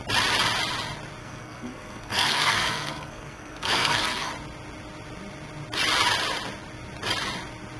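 Toy RC car's small electric drive motors and gearbox whirring in five short bursts of about a second each as the wheels spin, driven from the car's remote control.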